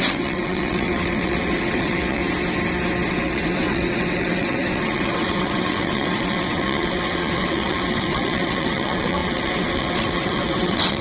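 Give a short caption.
Truck engine idling steadily, with a few short knocks.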